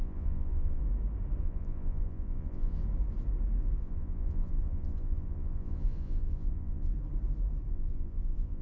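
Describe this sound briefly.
Steady low rumble of a car being driven: road and engine noise.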